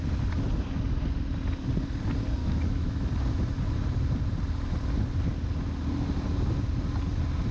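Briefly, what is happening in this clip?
BMW R1150GS's boxer twin engine running steadily under way, heavily buffeted by wind on the microphone.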